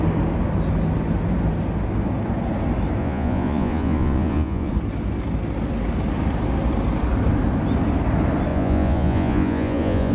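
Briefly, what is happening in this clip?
Steady road traffic noise from a busy city street, with cars and buses running past.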